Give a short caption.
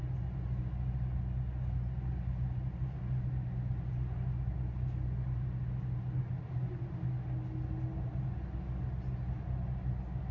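Steady low rumble of a driverless metro train running at speed, heard from inside the car.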